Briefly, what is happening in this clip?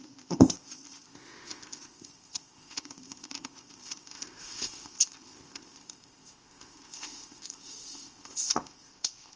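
Scissors snipping away the white fibrous strain-relief filler inside a speaker cable: scattered sharp snips and metallic clicks with quiet handling rustle between them.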